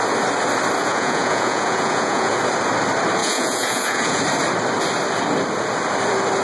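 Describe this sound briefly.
Sawmill head rig and its machinery running with a steady roar, with a few brief louder bursts of noise along the way.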